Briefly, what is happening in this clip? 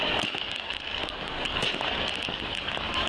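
Fireworks going off.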